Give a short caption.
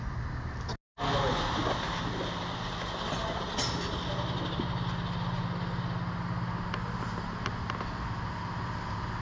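A steady mechanical hum with scattered light clicks and knocks.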